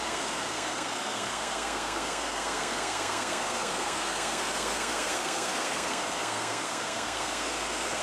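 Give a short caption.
Ocean surf breaking and washing over a rocky shore: a loud, continuous rush of waves that swells and eases.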